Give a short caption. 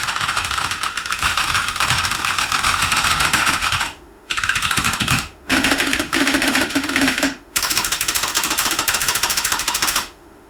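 Fast typing on a Sharkoon Skiller SGK30 full-size mechanical keyboard with Huano red linear switches (45 g): a dense stream of key clacks broken by a few short pauses. The larger keys with stabilizers sound rattly and not especially high-quality.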